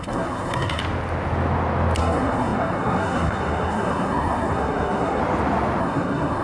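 Gloved hands handling a trussed raw turkey on a metal sheet pan: a few light clicks and knocks in the first couple of seconds, over a steady rushing noise.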